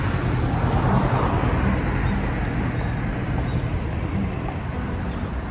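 Street traffic: a car passes by, swelling and fading about half a second in, over a steady low rumble of road noise.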